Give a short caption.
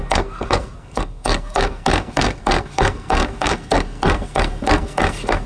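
Steel cleaver chopping garlic on a thick round wooden chopping board.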